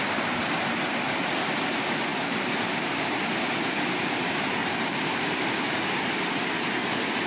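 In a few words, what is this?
stream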